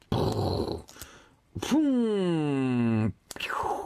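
A short rustle of puffy plastic stickers being handled, then a long, low vocal sound sliding steadily down in pitch for about a second and a half.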